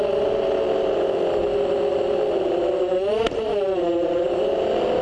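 FPV racing quadcopter's motors and propellers whining in flight, the pitch wavering up and down with the throttle. A sharp click about three and a half seconds in, after which the pitch briefly dips and recovers.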